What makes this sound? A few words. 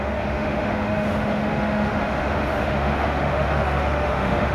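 truck engine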